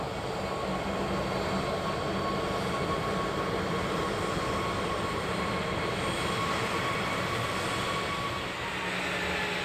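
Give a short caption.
Airbus A320's CFM56 turbofans at taxi power, a steady whine on two pitches.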